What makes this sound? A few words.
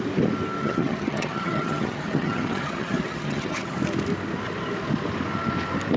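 backup alarm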